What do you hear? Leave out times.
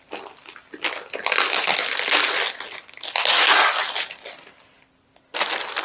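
Clear plastic zip-top bags crinkling and rustling in irregular bursts as they are handled and pulled open, with packing tape being peeled off them.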